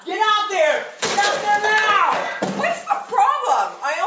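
Loud shouted speech, with a sharp smack about a second in, then a strained, shouting stretch.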